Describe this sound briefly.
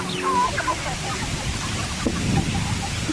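A flock of free-range chickens, hens and roosters, clucking as they feed.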